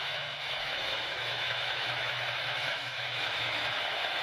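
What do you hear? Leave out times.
Steady hiss with a faint low hum, unchanging throughout: room tone.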